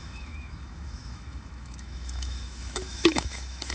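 Wind rumbling on the microphone, with a few faint bird chirps early on. About three seconds in comes a quick run of sharp clicks and knocks, the loudest near the middle of the run, as the plastic water bottle and camping gear are handled and set down.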